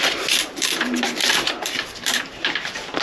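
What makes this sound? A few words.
shotgun cap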